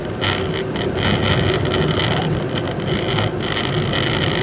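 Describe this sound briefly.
Road and tyre noise of a moving car, heard from inside the cabin through a dashcam microphone, with a low rumble under a hiss.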